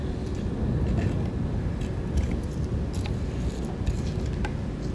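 Thick custard mixture slowly drizzled from a glass bowl over pie filling: a nearly silent pour, with a few faint light clicks over a low steady hum.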